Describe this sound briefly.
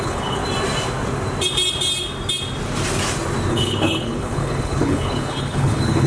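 Street traffic: vehicle engines running steadily, with short horn toots now and then.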